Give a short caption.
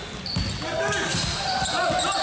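Basketball game play on a hardwood court in a large, echoing gym: the ball bouncing and players running, with voices calling out.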